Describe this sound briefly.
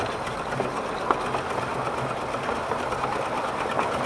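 12¼-inch gauge steam locomotive, built by the Exmoor Steam Railway, running steadily with a fast, even rhythm of exhaust beats and wheel noise on the rails, working hard up a 1-in-50 gradient.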